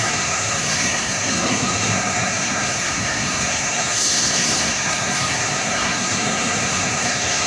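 Steady room hum, with a brief hiss about halfway through.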